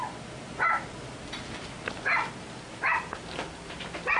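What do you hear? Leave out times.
Short, sharp animal yelps, about ten of them in quick pairs and singles at irregular gaps.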